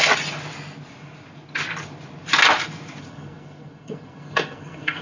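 Sheet of paper being slid across and lifted off a wooden desk: three short rustling swishes, then several small sharp clicks and taps near the end.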